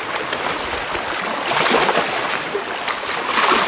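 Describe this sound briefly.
Sea water lapping and washing steadily.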